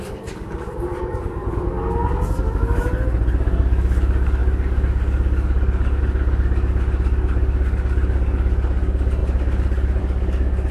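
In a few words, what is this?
chopper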